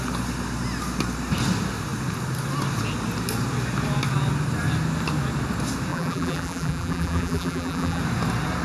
Av. de lEsplanade, Montréal, QC, Canada - Tennis court in busy park
Jeanne Meance Courts, Zoom MH-6 and Nw-410 Stereo XY
Québec, Canada, 23 August, 20:06